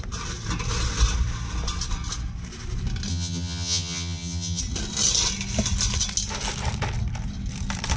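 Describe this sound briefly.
Blood cockle shells clicking and clattering against each other and a wire-mesh strainer as they are scooped from a steel pot of hot water, with a steady hiss behind.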